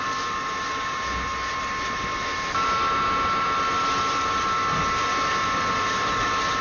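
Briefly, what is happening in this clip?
Small electric motor driving a miniature rice mill, running with a steady high whine over a grinding hiss.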